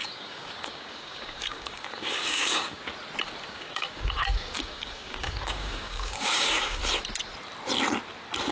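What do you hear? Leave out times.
Spoon and chopsticks clicking against a metal camping plate, with chewing, for most of the clip.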